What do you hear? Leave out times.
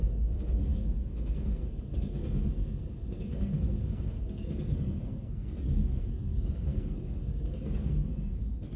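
Double-stack intermodal freight train rolling past at speed: the steady low rumble of the container well cars' wheels on the rails, heard from inside a car.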